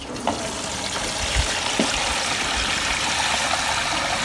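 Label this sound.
water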